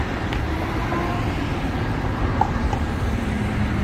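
Outdoor urban background noise: a steady low rumble with no distinct events.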